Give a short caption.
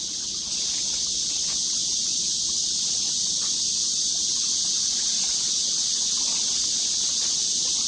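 Riverside ambience.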